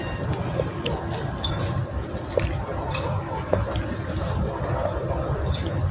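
Dry fallen leaves rustling and crackling, with scattered faint clicks and crunches.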